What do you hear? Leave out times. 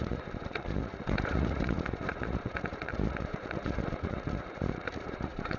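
Motorcycle engine running at low speed as the bike slows to a stop, heard through a camera on the bike with steady road and wind rumble.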